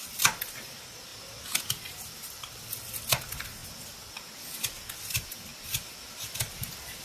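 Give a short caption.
Whittling knife slicing thin chips from an eastern white pine carving: short, crisp cuts at irregular intervals, sometimes two or three in quick succession, over a faint steady hiss.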